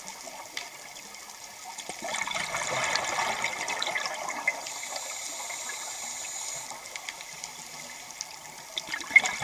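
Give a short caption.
Scuba diver breathing through a regulator underwater: a hiss on each inhale.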